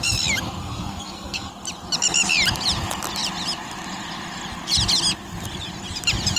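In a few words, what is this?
bird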